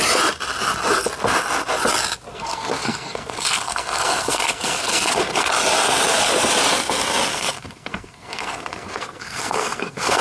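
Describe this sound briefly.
Polyethylene-and-fleece sheet waterproofing membrane being peeled off set thinset mortar and crumpled: irregular crinkling, tearing and scraping, with short pauses between pulls.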